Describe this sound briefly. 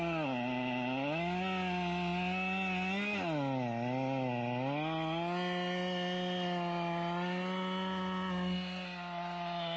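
Two-stroke chainsaw running at full throttle while cutting through the base of a large tree, its engine speed sagging and recovering several times as the chain loads in the cut.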